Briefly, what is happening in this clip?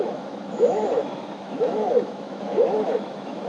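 A rhythmic squeak.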